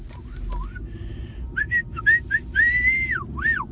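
A person whistling a few short quick notes, then one long arched note and a quick rising-and-falling one, over the low steady hum of the car on the move.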